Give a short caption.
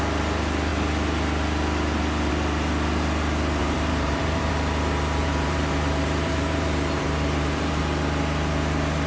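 Wood-Mizer LT40 Wide portable bandsaw mill running steadily, its engine humming while the band blade saws along a butternut log.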